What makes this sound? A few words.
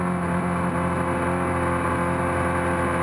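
motorcycle engine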